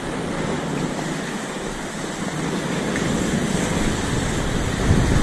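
Surf breaking and washing on a beach, with wind buffeting the microphone. The low wind rumble eases around the middle and picks up again near the end.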